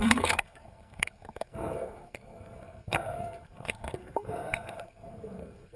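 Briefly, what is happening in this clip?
Underwater water noise heard by a submerged camera.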